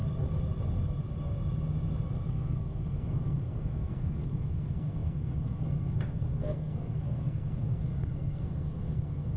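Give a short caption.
Running sound of a JR Kyushu 817 series electric train heard from inside the carriage: a steady low rumble of wheels on rail.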